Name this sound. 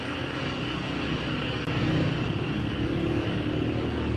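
car engine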